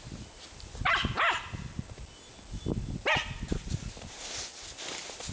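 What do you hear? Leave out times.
German Spitz (Mittelspitz) dogs barking in play.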